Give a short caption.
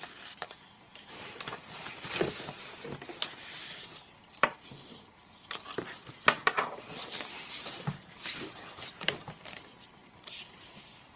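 Paper and card rustling and being pressed down, with scattered light taps and clicks of craft tools, as decorative paper border strips are stuck onto a mini-book page.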